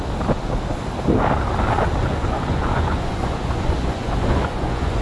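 Strong wind buffeting the microphone: a steady, loud low rumble, with surf in the background. A hand scrapes through dry sand now and then.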